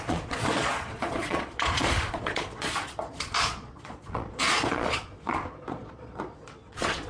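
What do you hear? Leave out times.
Black Labrador panting rapidly as it plays, mixed with scuffs and knocks from the hard chew it grabs at and carries.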